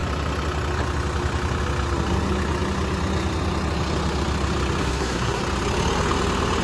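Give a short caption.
Kubota M6040SU tractor's four-cylinder diesel engine running steadily while the tractor works a rotary tiller through a flooded rice paddy.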